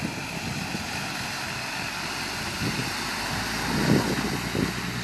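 Old Willys-style jeep's engine running as it drives through a muddy ditch, a steady low hum over a steady hiss. The sound swells about three and a half seconds in as the wheels churn through the mud.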